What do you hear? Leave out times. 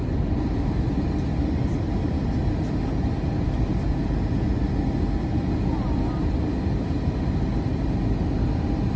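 Airbus A321 cabin noise on final approach: a steady low rumble of airflow and engines, with faint steady engine tones above it.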